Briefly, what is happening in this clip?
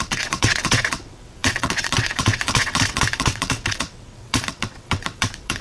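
A stamp pad tapped again and again against a clear stamp to ink it: a fast patter of light taps.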